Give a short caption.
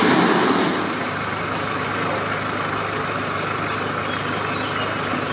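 Off-road 4x4 on the move.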